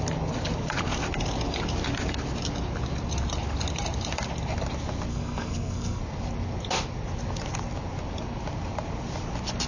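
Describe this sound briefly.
A dog eating and nosing around a food bowl on a concrete floor: scattered sharp clicks and clinks over a steady low background noise.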